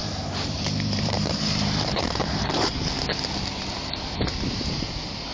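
Close handling noise: the body-worn camera rubbing, scraping and knocking against clothing, with a cluster of knocks loudest about two and a half seconds in, over a low steady hum.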